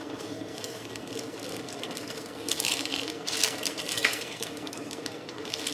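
Electric kettle heating toward the boil, a steady rumble and hiss. Over it come brief rustles and taps of a cardboard box being handled, with one sharp tap about three and a half seconds in.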